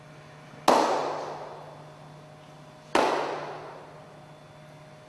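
Two sharp knocks on a wooden lectern, struck by hand, about two seconds apart, each ringing out in a large hall's reverberation.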